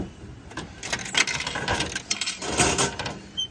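Clicks, knocks and scraping of a vending machine's hinged clear plastic takeout flap being pushed open and a cardboard box being slid out of the slot. The handling comes in several bursts, with a sharp click near the end.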